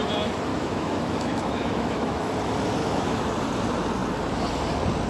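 Road traffic noise on a city street with a murmur of voices; a car drives past near the end.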